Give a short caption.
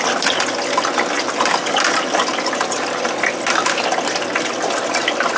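Steady rush of water through a wide aquarium siphon hose as it sucks sand and cyanobacteria slime off the tank bottom, draining into a bucket.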